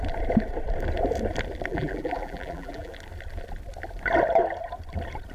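Muffled gurgling and sloshing of water heard through a submerged camera, with scattered small clicks and knocks.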